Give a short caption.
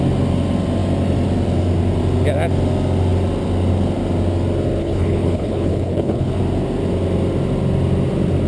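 A vehicle engine running steadily, a low even hum that holds through the whole stretch, with a few faint clicks.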